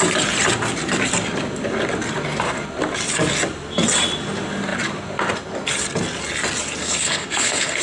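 Metal spoon stirring a thin batter of ground rice and coconut in a steel bowl: a steady wet swishing, with a few clinks of the spoon against the bowl.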